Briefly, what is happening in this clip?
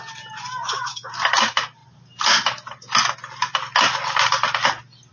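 Small tools and supplies being rummaged through and handled in a plastic box: a run of short, irregular clattering and rustling bursts.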